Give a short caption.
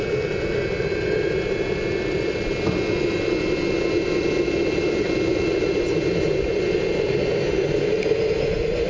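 JetCat P80 Kerostart model jet turbine starting up on kerosene.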